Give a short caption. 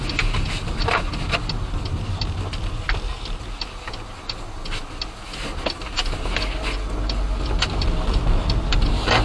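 Inside a car: quiet cabin with a few scattered clicks while the car sits slowed or stopped.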